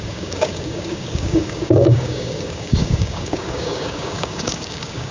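Knocks, clicks and thumps from a fish and landing net being handled in the bottom of a small wooden boat, the loudest about one and a half seconds in, over a steady light patter of rain.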